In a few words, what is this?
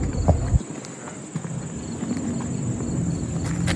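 footsteps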